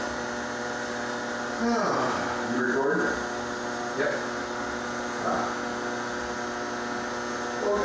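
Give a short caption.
A steady electrical hum.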